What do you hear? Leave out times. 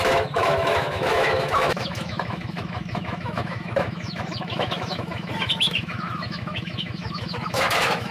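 Domestic chickens clucking and flapping their wings as they crowd a feeder.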